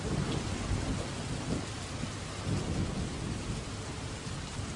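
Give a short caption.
Heavy, steady rain with a rolling peal of thunder.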